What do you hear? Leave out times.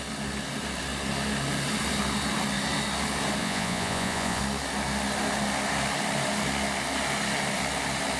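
Large six-rotor crop-spraying drone with 75 cm propellers hovering.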